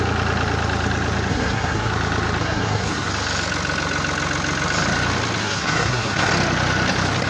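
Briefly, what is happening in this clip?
Fiat Al-Ghazi tractor's diesel engine running while the tractor drives.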